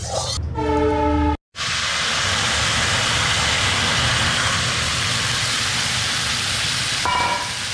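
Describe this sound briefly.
Fish and potato pieces frying in hot oil in an iron kadai, a steady sizzling hiss, stirred now and then with a spatula.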